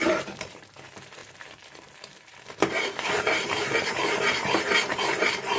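Perforated steel ladle stirring and scraping thick Mysore pak batter of gram flour, sugar syrup and ghee around an aluminium pan, the ghee-rich batter frying with a sizzle. The stirring goes quiet for about two seconds after the start, comes back with a knock of the ladle midway, then carries on briskly. The batter is frothing and turning porous, the sign that it is nearly ready to pour.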